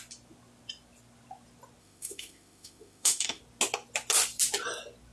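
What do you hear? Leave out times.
Plastic water bottle being handled.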